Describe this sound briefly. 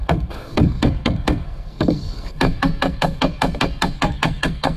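Hammer driving nails into wooden wall framing: a quiet start.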